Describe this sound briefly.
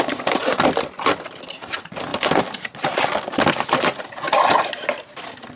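A cardboard toy box being opened and unpacked by hand, its flaps and inner tray pulled out. The sound is irregular rustling and clicking of cardboard, in short bursts with brief pauses.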